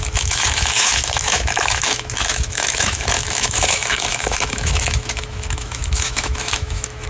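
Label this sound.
foil wrapper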